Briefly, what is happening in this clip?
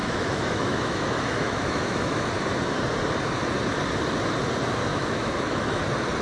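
Steady rushing of water pouring over a concrete spillway weir, an even roar without a break.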